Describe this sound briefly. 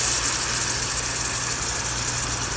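Chicken stock sizzling as it is poured into a hot cast iron pan of seared chicken breasts. The sizzle fades gradually, over a steady low hum.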